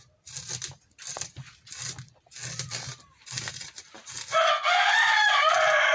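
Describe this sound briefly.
Knife scraping the scales off a whole fish in many short, quick strokes on a wooden chopping block.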